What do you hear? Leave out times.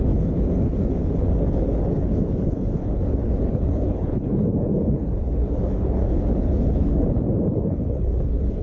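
Can-Am Maverick X3 Turbo RR side-by-side driving along a gravel road. Its turbocharged three-cylinder engine runs steadily under heavy wind buffeting on the onboard microphone.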